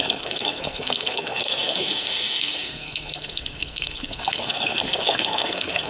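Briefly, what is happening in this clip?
Underwater sound of a scuba diver's regulator.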